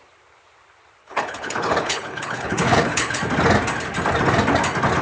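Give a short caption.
John Deere 4850 tractor's turbo diesel engine in a cold start.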